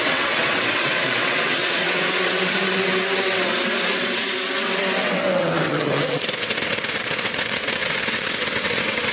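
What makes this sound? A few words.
ATV engine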